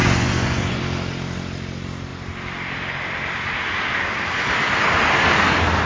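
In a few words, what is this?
road traffic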